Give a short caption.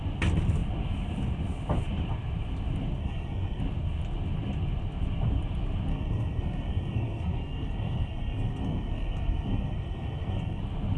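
Steady low rumble of a moving passenger train heard from inside the carriage, with a handful of sharp clicks and knocks scattered through it.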